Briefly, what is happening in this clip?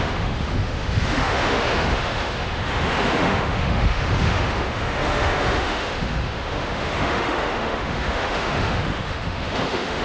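Ocean surf washing onto a beach.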